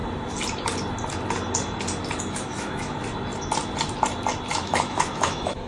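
Milk glugging and splashing as it is poured from a carton into a plastic blender jug: an irregular run of gurgles, loudest near the end, that stops suddenly about five and a half seconds in.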